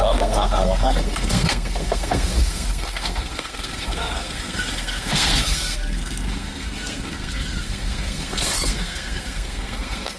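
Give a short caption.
Inside a vehicle's cabin, heard while driving slowly over a rough dirt track: a steady low engine-and-road rumble with scattered knocks and rattles from the body jolting over bumps.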